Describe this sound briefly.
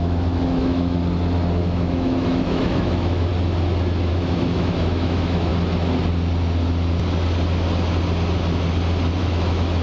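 Super Decathlon's four-cylinder Lycoming engine and propeller droning steadily, heard from inside the cockpit, with its pitch shifting slightly a few times as the aircraft manoeuvres.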